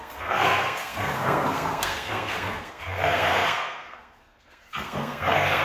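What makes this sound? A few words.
dog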